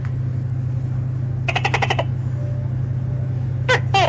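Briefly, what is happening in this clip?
Tokay gecko calling.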